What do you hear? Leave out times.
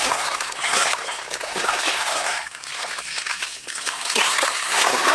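Hands and arms scooping and shoving through thick wet mud, making continuous wet squelching and sloshing with small splashes.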